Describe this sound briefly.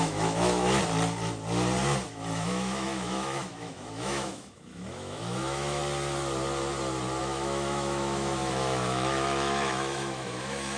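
Loud side-by-side UTV engine revving.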